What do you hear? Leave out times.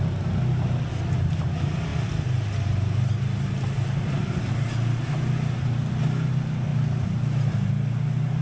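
Kawasaki KRX side-by-side's parallel-twin engine running under load, a loud steady drone whose pitch steps up and down as the throttle changes.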